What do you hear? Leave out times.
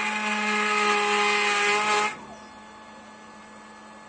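Homemade CNC lathe's spindle milling a wooden sphere with a 6 mm end mill.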